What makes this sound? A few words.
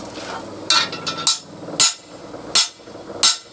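cleaver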